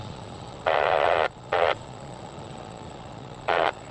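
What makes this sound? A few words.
freight train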